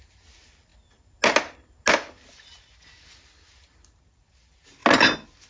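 Metal desk parts dropped into a hard plastic parts bin: two sharp clacks of small metal pieces about half a second apart, then a heavier clattering clunk about four and a half seconds in as a cast-iron desk bracket is set down among the loose parts.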